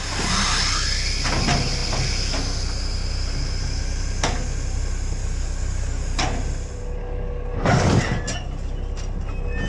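Steady low rumble of a Big Bud four-wheel-drive tractor's engine pulling a seeding implement across the field, with repeated metal clanks and rattles from the implement's frame. The loudest clanks come about seven and a half seconds in and again near the end.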